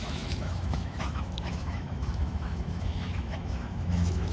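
Dogs at play, making a few short, faint sounds over a steady low hum.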